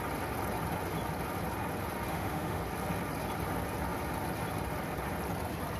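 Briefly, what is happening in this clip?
John Deere 435 round baler running under tractor PTO power: drive chains, sprockets and rollers turning over the steady running of the tractor engine.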